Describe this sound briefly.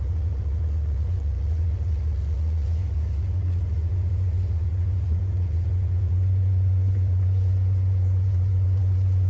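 Vehicle engine idling steadily, a loud low hum.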